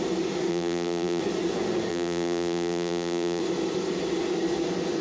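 Steady loud drone of running machinery: a strong hum under an even hiss, unchanging throughout.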